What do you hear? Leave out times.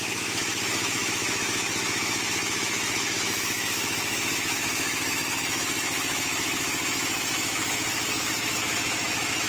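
Sawmill band saw running steadily, its blade cutting lengthwise through a sonokeling (Indian rosewood) log as the carriage feeds it past.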